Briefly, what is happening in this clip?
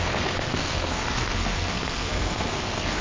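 Old-film soundtrack noise: a steady hiss with faint crackle over a low hum, broken by a few sharp pops.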